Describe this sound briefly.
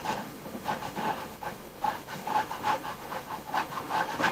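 Boiled potato being grated on a box grater onto a plate: quick, repeated rasping strokes.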